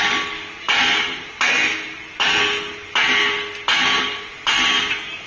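Steady hammering: eight sharp strikes evenly spaced about three-quarters of a second apart, each ringing briefly.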